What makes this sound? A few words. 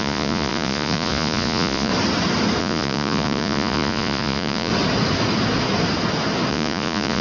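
ocean surf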